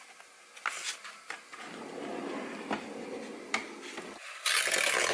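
Household handling noises at a snack cabinet: a few light knocks and the plastic marshmallow bag rustling, then a short, loud swish about four and a half seconds in as the glass cabinet door is pushed shut.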